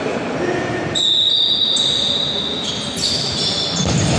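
Indoor football in a sports hall: players' shoes squeal on the court floor several times from about a second in, and a ball thump comes near the end, echoing in the hall.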